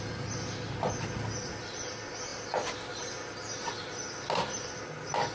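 A knife cutting duck foie gras on a plastic cutting board, with a few light knocks of the blade against the board, the loudest near the end.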